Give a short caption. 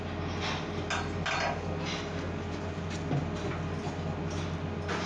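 Large V-belt pulley of a SALVA planetary mixer's belt drive being turned by gloved hands: a few short scrapes and light metallic clatters.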